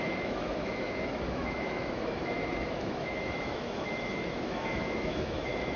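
Reversing beeper of a radio-controlled model construction vehicle's sound module: a high, steady beep repeating a little faster than once a second.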